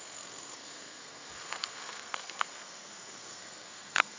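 Steady high-pitched insect trill, with a few short ticks, the sharpest two near the end, just before the trill stops.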